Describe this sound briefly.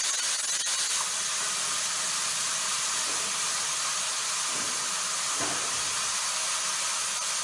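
Hypertherm plasma cutter torch cutting steel plate.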